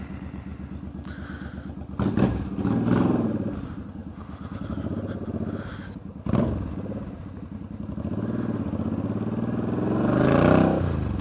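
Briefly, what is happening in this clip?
Motorcycle engine idling steadily.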